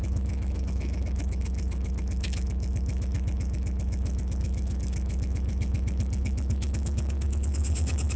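EMD SD24 locomotive's turbocharged 16-cylinder 567 diesel engine running, heard from inside the cab: a steady low throb with rapid pulsing, growing louder about seven and a half seconds in.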